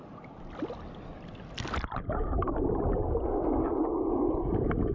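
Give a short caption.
Shallow seawater sloshing and gurgling close to the microphone.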